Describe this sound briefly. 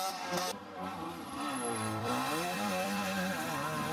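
Trabant rally cars racing past one after another, their small engines revving up and falling back in pitch again and again as they change gear, with sudden jumps from one pass to the next.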